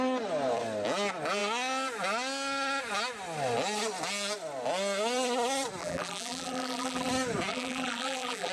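RCMax 71cc two-stroke petrol engine of a large-scale RC truck revving hard over and over, its pitch sweeping up to a brief flat peak at full revs and dropping back with each throttle burst, about every half second to a second.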